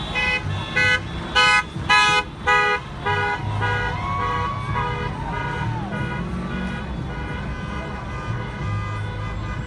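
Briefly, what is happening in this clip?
Many car horns honking at once in stopped traffic, held tones overlapping.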